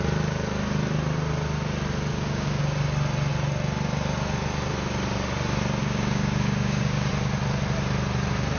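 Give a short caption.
Ride-on concrete power trowel with twin bladed rotors, its engine running steadily as it smooths fresh concrete.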